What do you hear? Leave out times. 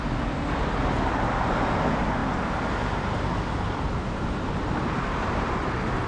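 Road traffic on a busy town road: cars, a lorry and a motorcycle running past in a steady rumble, with a couple of short high squeaks along the way.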